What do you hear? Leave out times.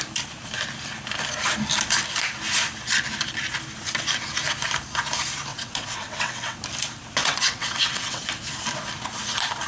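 Paper notebooks being handled and slid in and out of a traveler's notebook cover: papery rustling and scraping with scattered light taps and clicks.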